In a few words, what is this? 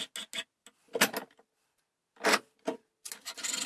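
hand file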